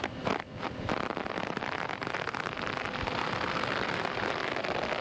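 Dense crackling hiss, like rain or static, that starts abruptly with a few sharp cracks and then runs on evenly.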